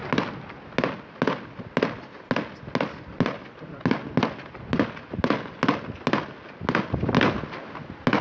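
Fireworks display: a steady run of sharp bangs from aerial shells, about three a second, each trailing off briefly.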